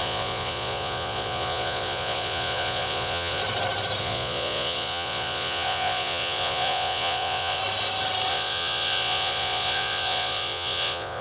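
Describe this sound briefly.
Table saw ripping lengthwise through a half-round palm log.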